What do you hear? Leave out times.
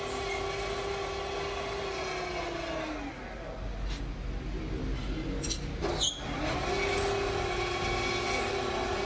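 Metal lathe running with a steady hum.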